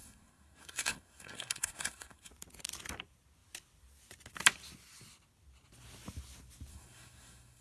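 Paper and cardboard journal pages being riffled and handled: a quick run of papery flicks and rustles, with one sharp slap about four seconds in, then quieter handling.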